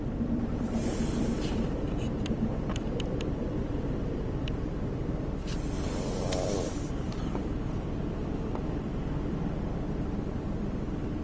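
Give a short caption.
Car idling while stopped, heard from inside the cabin: a steady low engine hum.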